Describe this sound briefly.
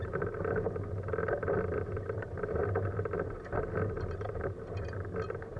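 Manual wheelchair with a FreeWheel front wheel rolling along asphalt.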